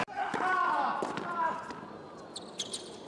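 Tennis ball bounced several times on a hard court before a serve: a series of sharp, separate knocks in a quiet arena. Loud crowd noise cuts off suddenly just after the start.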